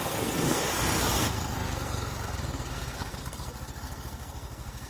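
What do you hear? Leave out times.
ATV engine running as the quad is ridden along a trail, its engine note rising and falling with the throttle.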